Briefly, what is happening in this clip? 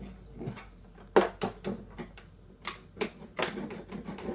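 Hard plastic clicks and knocks as the hollow plastic solution tank of a Bissell Big Green carpet cleaner is handled and turned over, its handle and cap worked.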